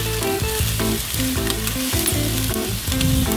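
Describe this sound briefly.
Rib-eye steaks sizzling on a charcoal grill grate: a steady crackle of fine pops.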